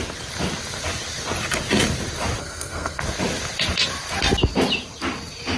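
A handful of sharp clicks and knocks at a wood cooking fire under a pan of boiling soup, the loudest cluster about four seconds in.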